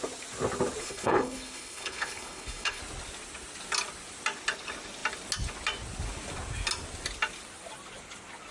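Hand-tool work on steel: scattered metallic clicks and clinks of a wrench on mounting bolts, with one louder clank about a second in that rings briefly, and a few dull knocks in the middle.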